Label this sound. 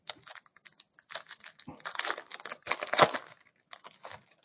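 card pack wrapper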